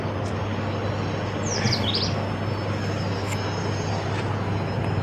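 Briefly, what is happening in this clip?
Steady outdoor background noise with a low hum.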